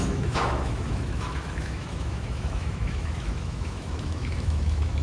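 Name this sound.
rain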